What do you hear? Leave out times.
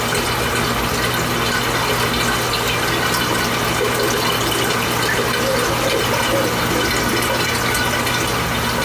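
Reef aquarium running: faint, steady trickling and dripping of circulating water over a low, steady hum.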